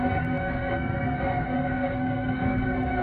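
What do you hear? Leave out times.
Background film score.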